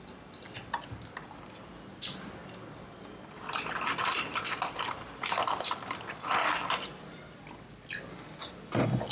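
Chewing of McDonald's french fries, with the paper fries carton rustling as fingers dig into it midway. One sharp thump about nine seconds in.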